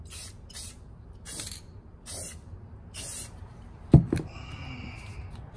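Aerosol spray can hissing in five short bursts as a first coat is sprayed onto a terracotta pot. About four seconds in comes a sharp knock, the loudest sound, followed by a brief ringing tone.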